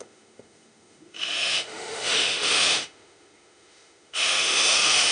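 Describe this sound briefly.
A finger rubbing and scratching right beside the camera's microphone, heard as loud scratchy noise in two bursts.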